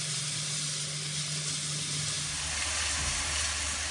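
Chopped onions sizzling steadily in hot oil with cumin, nigella, fenugreek and mustard seeds in a non-stick wok, stirred with a spatula as they soften.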